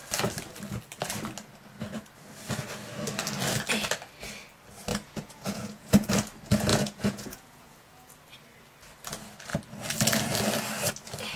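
A knife cutting and scraping through packing tape on a cardboard box, with irregular clicks, scrapes and the rustle of cardboard flaps. It goes quiet for a couple of seconds about two-thirds through, then a longer stretch of cutting follows near the end.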